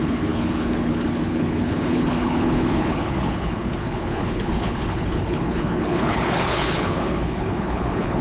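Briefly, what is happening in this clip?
Van engine and road noise heard from inside the cab while driving at a steady speed.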